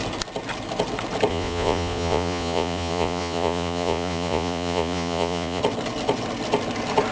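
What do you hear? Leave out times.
Meccano-built Stirling engine running, its metal cranks, linkages and gears clicking and rattling steadily as it drives a geared Ferris wheel.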